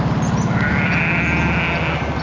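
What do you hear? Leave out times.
Sheep bleating again and again.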